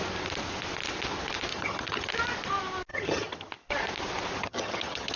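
Campfire crackling faintly: scattered sharp pops and snaps over a low hiss.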